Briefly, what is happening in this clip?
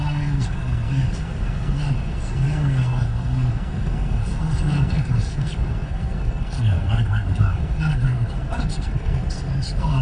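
Steady road and engine rumble inside a moving car's cabin at highway speed, with a voice talking over it on and off.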